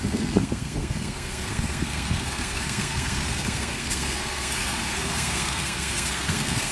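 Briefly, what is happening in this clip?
Several antique farm tractors' engines running at low speed as they drive past one after another, a steady low rumble.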